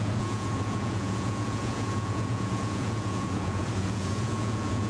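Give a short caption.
Motorboat engine running steadily under way.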